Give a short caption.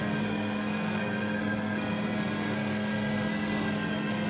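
Aircraft engine running steadily, heard from inside the cabin.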